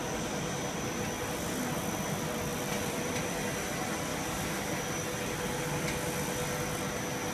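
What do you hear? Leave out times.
Blown-film extrusion machine running.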